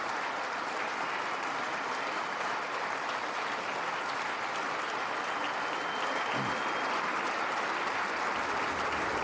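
Sustained applause from a large audience of lawmakers, a dense even clatter of many hands clapping that grows slightly louder in the last few seconds.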